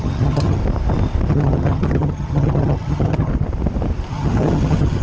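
Wind buffeting the microphone of a rider's camera on a mountain bike moving fast on a paved road: a loud, steady, low rumble with a few sharp clicks.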